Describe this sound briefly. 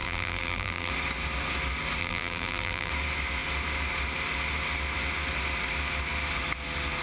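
Weight-shift microlight trike's engine and pusher propeller running steadily in cruise.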